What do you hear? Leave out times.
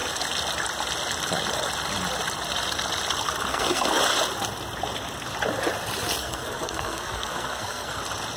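Steady rush of flowing water at a hot spring pool.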